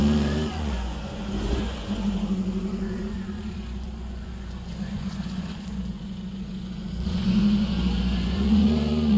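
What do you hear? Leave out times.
Off-road 4x4's engine revving under load in slippery mud.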